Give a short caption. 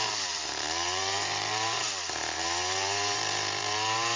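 Stihl MS 070 chainsaw's big single-cylinder two-stroke engine running at full throttle while ripping a log lengthwise.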